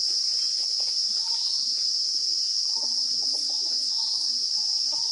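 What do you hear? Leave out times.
Chickens clucking over a steady high-pitched insect chorus.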